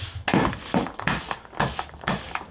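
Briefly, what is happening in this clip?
Rolling pin rolled back and forth over cocoa dough sealed in a thin plastic freezer bag on a wooden table.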